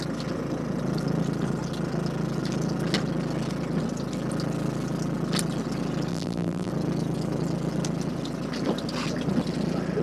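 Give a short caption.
Fishing boat's engine running steadily under a wash of trickling water, with a few light clicks from handling the tackle.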